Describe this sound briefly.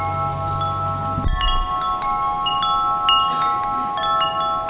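Wind chimes ringing: many overlapping, long-held metallic notes with short higher pings scattered among them.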